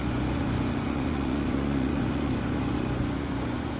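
A vehicle engine running at a steady speed, giving an even low hum.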